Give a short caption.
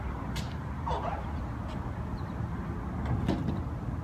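Steady low rumble of traffic.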